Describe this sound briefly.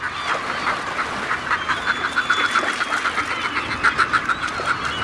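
A dense flock of northern fulmars and Laysan albatrosses squabbling over food on the water.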